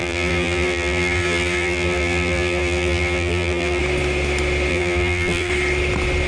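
Off-screen machine running steadily with a hum as it pulls a cable that slowly tips a tree's root ball out of the ground. There are a few faint cracks in the second half.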